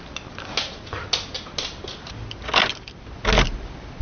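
A house front door being shut and locked. Keys jangle, with a few light clicks and rattles, then a sharp click and a thud about three and a half seconds in.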